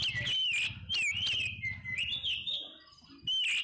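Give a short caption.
Oriental magpie-robin (kacer) singing loudly and continuously in quick, varied whistled phrases.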